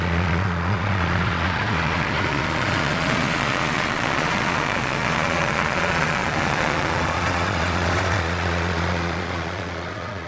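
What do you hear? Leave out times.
Engine of a vintage farm tractor running steadily.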